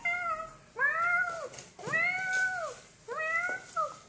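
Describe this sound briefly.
Domestic cat meowing repeatedly.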